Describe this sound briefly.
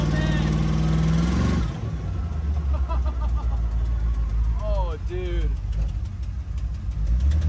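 Batman Tumbler replica's engine pulling away in drive, heard from inside the cabin.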